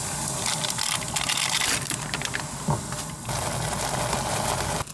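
Instant ramyeon boiling in an aluminium pot: steady bubbling with irregular clicks and clatter, as ingredients go in and chopsticks stir the noodles.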